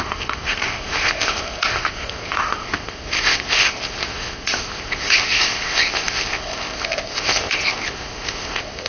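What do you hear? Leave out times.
Hand assembly of engine parts: irregular sharp clicks and metal clinks as forged steel connecting rods, gudgeon pins and pistons are picked up and fitted together, with rustling of plastic sheeting in between.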